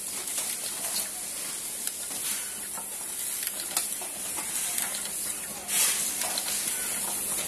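Two-head automatic screwdriver machine working: a steady hum and hiss with scattered sharp clicks, and a brief hissing burst about five and a half seconds in.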